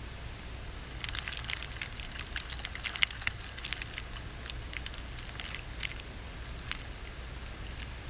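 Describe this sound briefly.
Blizzard wind as a steady low noise on the microphone, with irregular light ticks and crackles of windblown snow striking the camera.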